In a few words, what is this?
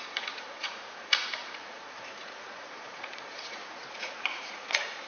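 hand tool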